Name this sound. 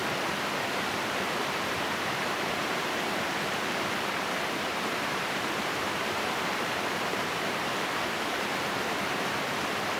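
stream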